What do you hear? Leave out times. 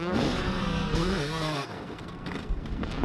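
250 dirt bike engine being ridden hard, revving up and dropping back over and over as the throttle opens and closes.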